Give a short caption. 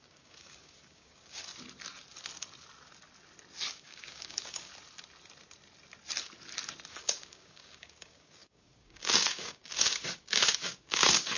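Crunchy slime being pressed and squeezed by hand: a dense run of crisp crackles and snaps. First a tray of crispy-topped slime is pressed.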